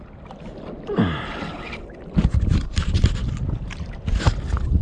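Water splashing and sloshing around a small fishing boat or kayak, with irregular knocks against the hull. About a second in there is a short sound that drops in pitch.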